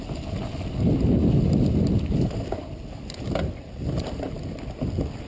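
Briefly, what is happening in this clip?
Mountain bike descending rough, leaf-covered singletrack: a steady rush of tyre and wind noise with frequent clatters and knocks as the bike rattles over rocks and roots.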